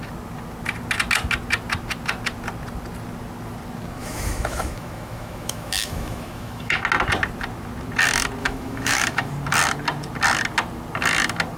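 Hand ratchet tightening the nut on a battery terminal post to secure a wiring ring terminal: runs of quick clicks, then several longer ratchet strokes near the end.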